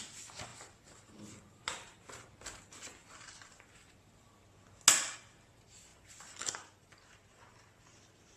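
Paper planner inserts rustling and sliding as they are handled, with one sharp metal snap a little past halfway as the planner's binder rings are worked, and a smaller clicking cluster about a second and a half later.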